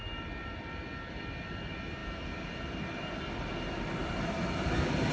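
Coal train hauled by Pacific National diesel locomotives approaching, its engine and wheel rumble growing steadily louder.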